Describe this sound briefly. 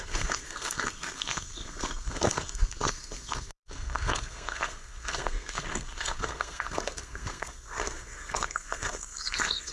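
Walking footsteps crunching on a gravel track, a quick uneven patter of steps over a steady low rumble.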